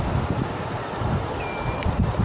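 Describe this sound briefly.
Wind buffeting the microphone in irregular gusts, with short bird calls scattered through.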